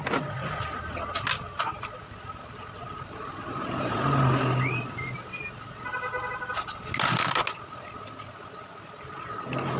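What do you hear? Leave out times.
Sharp metal clicks and taps of small parts and a screw being fitted to a Honda Click scooter's throttle body.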